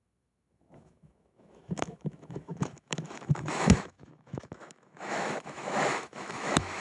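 Handling noise close to the recording device's microphone. After about a second of silence come irregular clicks and rustling, with a few sharp knocks and a longer stretch of rustling near the end.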